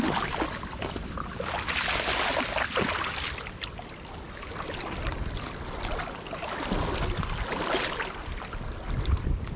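River water rushing and splashing, rising and falling in noisy swells.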